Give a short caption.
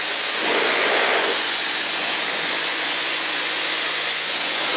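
A motor-driven jet hissing loudly and steadily, with a constant motor hum under it. It starts abruptly and swells briefly several times.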